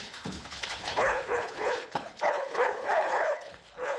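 A dog barking in a run of about five short, pitched calls.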